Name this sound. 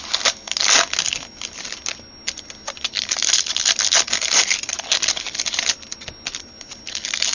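foil wrapper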